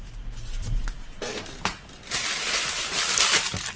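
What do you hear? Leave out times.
Small clicks and rustles of trading cards and plastic sleeves being handled.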